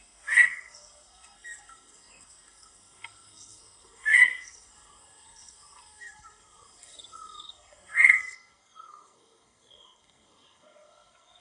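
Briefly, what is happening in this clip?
Black-hooded oriole calling.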